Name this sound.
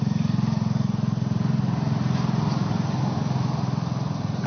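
vehicle engine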